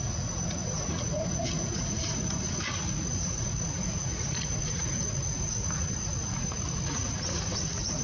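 Steady high insect drone with scattered small clicks and taps over it, one sharper click about two and a half seconds in.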